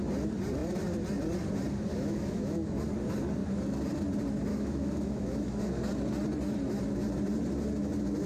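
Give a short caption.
85cc two-stroke motocross bikes revving at the starting line.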